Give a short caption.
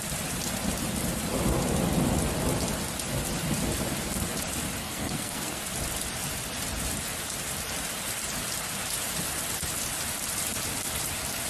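Steady rain.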